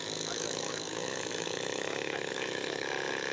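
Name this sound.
RC plane engine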